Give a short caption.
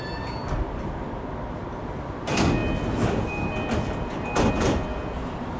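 JR East E233 series 5000 electric train, heard from inside, with its motor whine falling in pitch as it brakes and its running sound dying away to a standstill.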